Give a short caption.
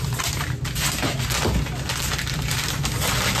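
Brown kraft-paper packaging rustling and crinkling as it is handled and opened, in irregular bursts.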